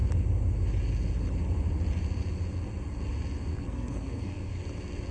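Wind buffeting the camera microphone: a steady low rumble with a faint hiss over it.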